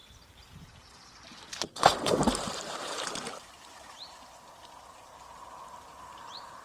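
A person jumping into a swimming pond: a couple of sharp knocks, then a loud splash about two seconds in, with water churning for about a second and a half before it settles to quieter lapping.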